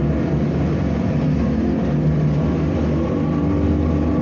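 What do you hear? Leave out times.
Twin outboard engines of a towboat running steadily under load while pulling a grounded sailboat on a tow line, a continuous droning hum with water rushing in the wake.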